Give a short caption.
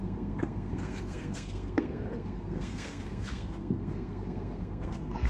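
Plastic wheel-arch liner clips and trim being worked with pliers and by hand: scattered clicks, knocks and scrapes of plastic over a steady low hum.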